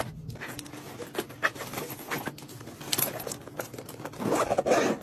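Hands handling a padded fabric makeup bag and the cosmetics in it: small clicks, knocks and scrapes. About four and a half seconds in comes a louder, brief rasp of the bag's zipper being pulled.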